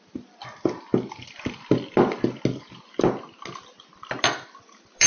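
Water being poured out to mix plaster of Paris, a run of short, irregular glugs. Near the end comes a brief, loud, noisy burst.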